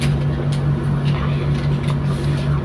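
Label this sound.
toy handling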